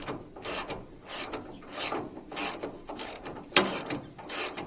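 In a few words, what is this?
ratchet wrench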